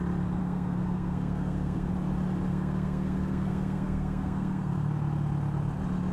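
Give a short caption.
Geon Scrambler 250's single-cylinder engine running while riding.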